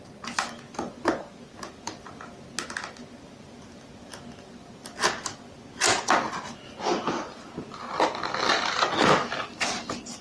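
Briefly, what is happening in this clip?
Cardboard keyboard box being handled and opened: irregular scrapes, rubbing and rustles of cardboard with scattered sharp knocks.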